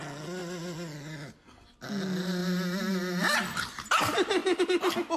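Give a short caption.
Small white dog growling and snarling in long wavering bouts while its face is being kissed.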